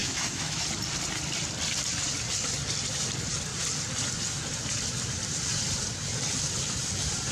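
Steady wind noise on the microphone: a low rumble under a hiss, with a few faint ticks.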